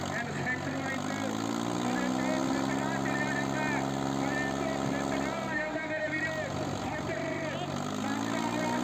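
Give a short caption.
Diesel engines of a Sonalika DI 745 and a New Holland 5620 tractor running flat out under heavy load, pulling against each other in a tug of war.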